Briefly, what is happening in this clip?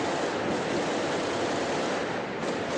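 Heavy automatic gunfire, many weapons firing at once so that the shots merge into a loud, unbroken crackle.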